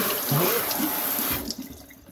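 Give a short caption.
Kitchen faucet running onto a disc and into a stainless steel sink while a sponge scrubs the dye-bed glue off the plastic.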